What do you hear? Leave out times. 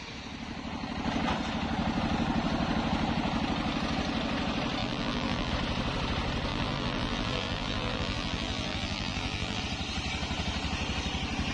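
Small mobile sawmill's stationary diesel engine running steadily, belt-driving a large circular saw blade.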